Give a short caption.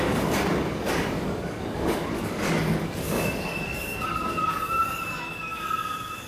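R68 subway train rolling into a station on steel wheels, clicking over rail joints, the clicks spacing out and the rumble fading as it slows.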